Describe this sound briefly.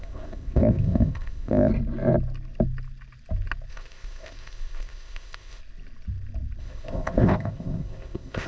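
Muffled underwater sound of water moving around the diver, heard through an action-camera housing.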